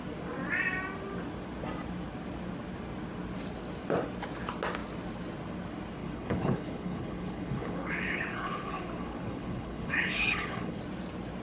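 A house cat meowing three times: a short meow about half a second in and two longer, rising-then-falling meows near the end. In between, a few sharp clicks and knocks of kitchenware, the loudest about three and a half seconds in.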